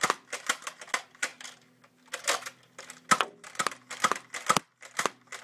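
Nerf dart blaster slam-firing: the slide is pumped over and over with the trigger held down, each stroke a sharp clack and shot, about three a second, with a short pause about two seconds in.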